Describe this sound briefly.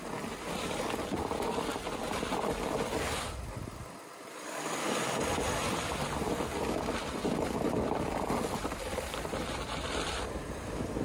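Kumho WinterCraft Ice WS31 winter tyres on a Volkswagen Amarok V6 rolling over snow and slush at driving speed: a steady rushing noise of tyres and wind rather than engine note. It swells and eases, with the low rumble dropping out briefly a few times.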